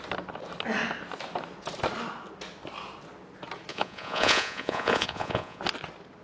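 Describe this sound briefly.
Camera handling noise: scattered clicks, knocks and rustles as the camera is picked up and carried.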